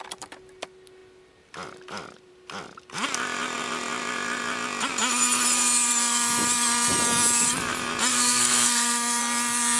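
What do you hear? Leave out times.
A few knocks and taps of handling wood.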